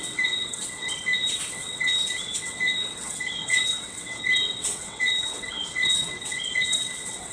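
Short, high chirps repeating evenly, about three every two seconds, each a brief two-note peep, with a light crackle of clicks behind them.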